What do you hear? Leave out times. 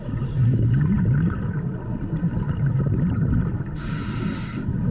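Scuba regulator breathing underwater.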